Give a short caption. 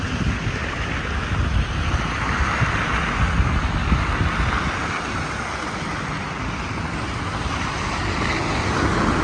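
Car traffic passing on a slushy, snow-covered street: tyres hissing through wet slush and engines running, swelling and fading as each car goes by.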